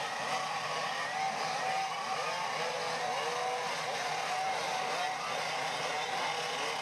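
A pack of two-stroke racing go-kart engines screaming together around a dirt oval. Many overlapping engine notes rise and fall as the karts lift off and accelerate through the corners.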